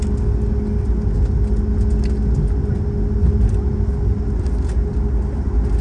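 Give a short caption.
Cabin noise of a Boeing 737 MAX 9 rolling along the taxiway after landing. A steady low rumble comes from the gear and the CFM LEAP-1B engines at low power, under a steady hum and scattered light clicks and rattles.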